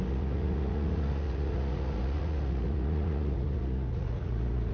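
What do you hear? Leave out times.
Polaris RZR side-by-side engine running steadily as the machine drives along a trail. The pitch rises and falls a little with the throttle.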